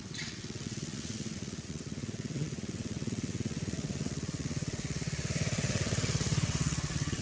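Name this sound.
vehicle engine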